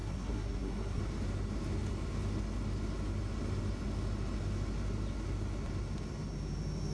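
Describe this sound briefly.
A vehicle's engine running steadily, heard from inside the car as a low hum.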